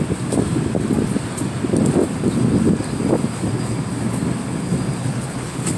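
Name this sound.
urban noise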